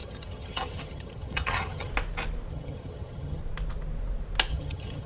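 Scattered light clicks and small metallic taps of a screwdriver and screws against a MacBook Pro's aluminium bottom case as the back-panel screws are removed; the sharpest click comes near the end.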